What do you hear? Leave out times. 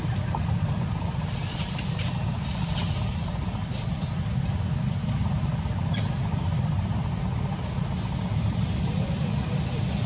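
Steady low background rumble.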